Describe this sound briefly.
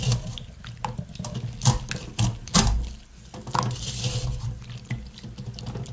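Boiled ginkgo nuts being rubbed by hand in water against a perforated metal strainer to rub off their thin skins.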